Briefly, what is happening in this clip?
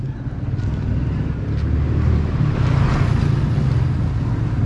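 Street traffic: motor vehicles, motorcycles among them, pass one after another, their engine noise rising and fading several times.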